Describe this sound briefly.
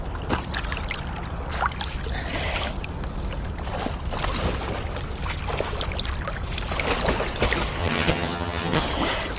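Choppy lake water lapping and sloshing against a camera held at the water's surface, with irregular small splashes and a steady low rumble of wind on the microphone.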